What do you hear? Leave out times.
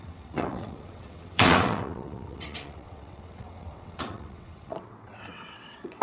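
Steel diamond-plate trailer ramps being flipped and folded onto the dovetail: a series of metal clanks and thumps.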